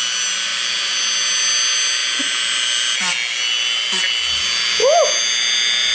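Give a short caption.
Dremel rotary tool on its low setting running steadily, its 120-grit sanding band grinding down the edge of craft foam.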